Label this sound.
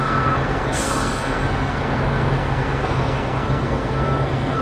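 reversing alarm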